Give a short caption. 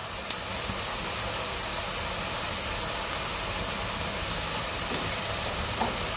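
Onion bhajiya (battered onion fritters) deep-frying in hot oil in a steel kadai: a steady sizzle with scattered small pops and crackles.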